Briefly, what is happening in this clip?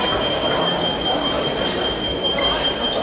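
Busy fencing hall ambience: scattered voices and movement across the pistes, with a few sharp knocks and clicks from the bouts, over a steady high-pitched whine.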